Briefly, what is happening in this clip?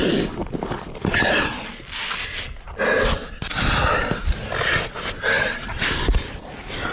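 A climber's hard, effortful breathing close to the microphone, mixed with irregular scrapes and knocks of hand, body and gear against the sandstone crack.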